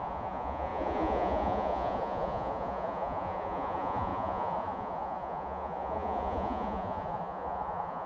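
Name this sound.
traffic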